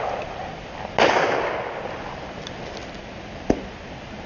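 Two shotgun shots fired at driven game birds. The first, about a second in, is loud, with a long echo dying away. The second, near the end, is fainter and shorter.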